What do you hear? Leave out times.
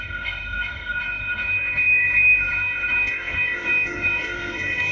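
Railroad grade-crossing warning bell ringing steadily with rapid, even strokes while the signals flash and the gates are down, over a low rumble.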